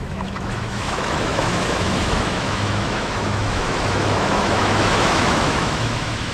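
Ocean surf: a wave washing up the beach, building for a few seconds and then easing off near the end.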